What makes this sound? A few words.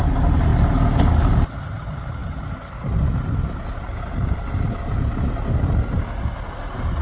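diesel engine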